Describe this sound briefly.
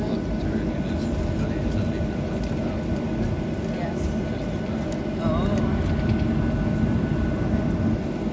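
Cabin noise of a Boeing 737-800 taxiing after landing: its CFM56 engines running at idle with a steady low rumble and a faint steady whine.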